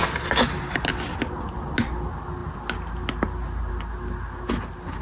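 A few scattered sharp clicks and small crinkles as a sealed, vacuum-packed Pop-Tart wrapper from a ration is handled and worked open. The loudest click comes about one and a half seconds in.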